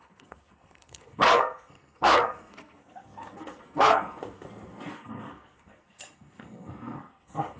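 Dogs barking during play: three loud, sharp barks in the first half, then quieter, scattered dog noises.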